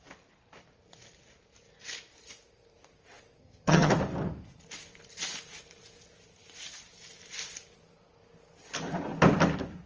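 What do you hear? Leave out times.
Scrap wood boards and pieces tossed into a pickup truck bed, landing with irregular wooden thunks and clatters.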